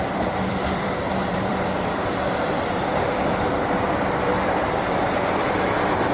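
Class 444 Desiro electric multiple unit at a station platform, its equipment running with a steady hum and a few held tones, getting gradually louder toward the end.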